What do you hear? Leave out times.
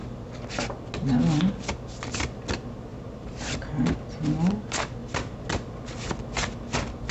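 A stack of small paper cards being shuffled by hand, making an irregular run of quick, soft card flicks and snaps.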